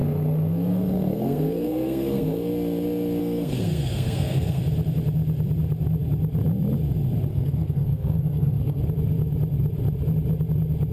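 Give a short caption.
Turbocharged 435ci Windsor V8 in a Ford XW Fairmont drag car revving up.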